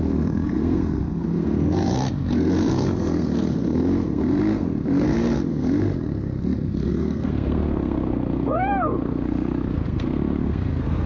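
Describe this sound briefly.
Dirt bike engines revving up and down over and over, several at once, as the bikes ride through sand dunes.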